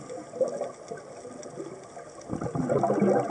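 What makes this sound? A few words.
scuba regulator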